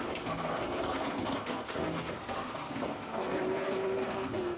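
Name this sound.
mash tun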